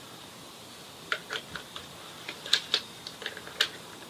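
Light plastic clicks and taps, scattered irregularly from about a second in, as a smartphone is turned over and refitted in the spring-loaded phone holder on a toy drone's remote controller.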